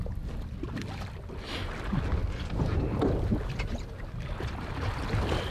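Wind buffeting the microphone on a small boat at sea, a steady low rumble, with water sloshing along the hull and a few light knocks.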